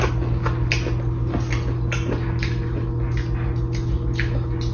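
A person chewing food close to the microphone: scattered soft clicks and wet mouth sounds, over a steady low hum.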